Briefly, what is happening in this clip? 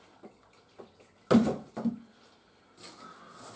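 Plastic packing bag rustling and crinkling as it is pulled back from around a boxed printer, in two long stretches.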